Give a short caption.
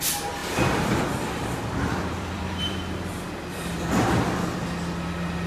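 Front-load garbage truck (CNG Peterbilt 520 with a McNeilus Contender body) working a steel dumpster.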